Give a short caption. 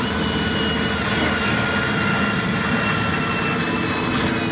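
2006 MAN Lion's City G CNG articulated bus running, its MAN E 2866 gas engine a steady low drone under several high whines from the Voith 864.4 gearbox.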